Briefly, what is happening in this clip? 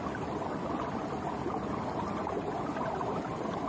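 A winter brook's water flowing under ice, running steadily without a break.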